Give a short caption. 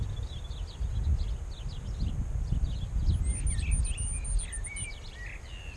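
Wind buffeting the microphone in uneven gusts, with small birds chirping and singing throughout.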